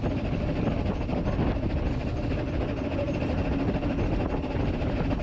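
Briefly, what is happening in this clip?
Narrow-gauge steam locomotive No.3 'Sir Haydn' of the Talyllyn Railway, heard from its cab while running along the line. There is a steady rumble and clatter from the engine and the wheels on the track, with a steady hum running through it and scattered clicks.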